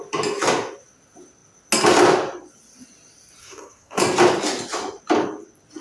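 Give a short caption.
A spatula stirring and scraping bottle gourd pieces in a stainless steel kadhai, a run of irregular scrapes and clanks.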